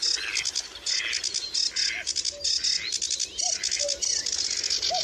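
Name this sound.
birds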